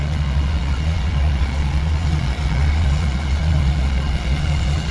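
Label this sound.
diesel locomotive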